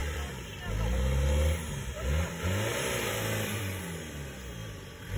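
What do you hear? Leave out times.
Off-road 4x4 vehicle's engine revved hard in repeated bursts.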